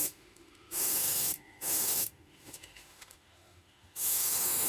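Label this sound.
airbrush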